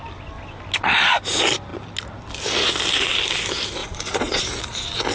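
Close-up crunching of a person biting into and chewing a crispy chicken thigh: two sharp, loud crunches about a second and a half and one and a half seconds in, then a longer run of crackly chewing.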